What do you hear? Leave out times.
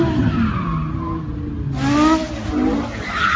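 Cars doing burnouts and donuts.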